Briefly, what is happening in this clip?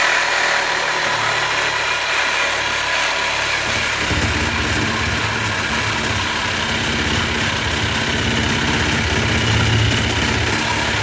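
BMW E92 328i's inline-six engine running steadily through a catless exhaust.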